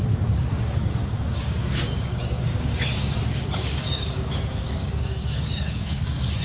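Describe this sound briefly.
Forest ambience: many short bird chirps and calls scattered throughout over a steady high insect drone, with a constant low rumble underneath.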